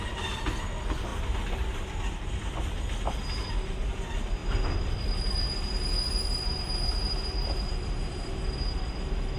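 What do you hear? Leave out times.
A freight train hauled by an EH500 electric locomotive rolling past in a steady rumble, with wheels clicking over rail joints.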